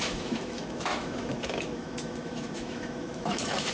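Plastic drink bottle being handled and its cap twisted: a few scattered clicks and crackles, the loudest about three and a half seconds in.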